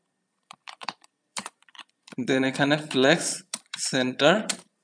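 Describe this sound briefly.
Computer keyboard typing: scattered sharp keystrokes in the pauses between stretches of a man's speech.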